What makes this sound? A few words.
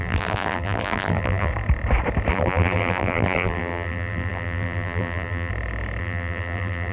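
handling noise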